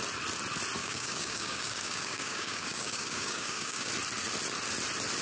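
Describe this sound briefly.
Steady crackling hiss, mostly high-pitched, with many small clicks scattered throughout.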